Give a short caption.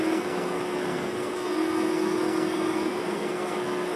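2010 Ford Fusion Sport's V6 idling with a steady hum.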